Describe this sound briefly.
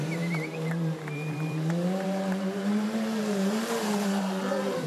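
BMW S1000RR's inline-four engine revving up and down repeatedly during stunt riding.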